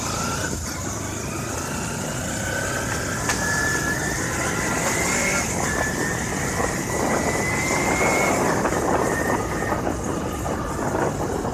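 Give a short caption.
Street traffic with vehicles passing.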